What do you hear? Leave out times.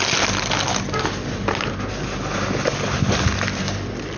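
Plastic snack and biscuit wrappers crinkling and rustling as they are handled, in irregular bursts.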